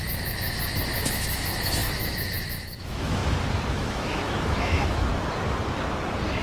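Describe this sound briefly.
Night chorus of crickets and other insects.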